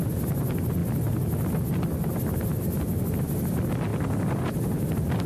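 Open-cockpit gyrocopter in flight: steady engine and rotor noise, with heavy wind buffeting on the microphone.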